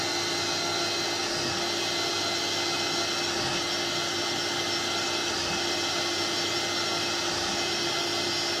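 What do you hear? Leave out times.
LPKF ProtoMat S62 circuit-board milling machine with its high-speed spindle running, milling copper traces into a printed circuit board. It makes a steady whine over a rushing hiss.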